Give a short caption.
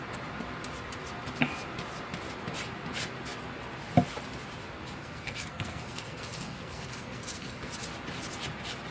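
A paintbrush spreading Mod Podge on cardboard: soft scratchy strokes and small taps.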